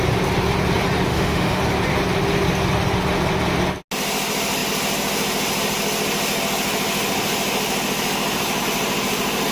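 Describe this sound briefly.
An engine idling steadily, heard across several spliced shots.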